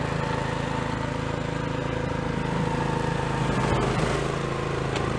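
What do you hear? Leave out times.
Toro Snowmaster 724 QXE snowblower engine running under load as it clears deep, heavy, refrozen snow, with the rush of snow being thrown from the chute.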